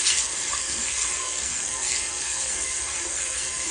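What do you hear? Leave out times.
Water running from a tap into a sink with small irregular splashes.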